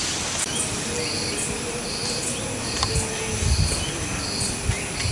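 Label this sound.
insects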